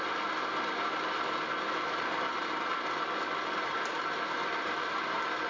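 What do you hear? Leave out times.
Myford Super 7B lathe running.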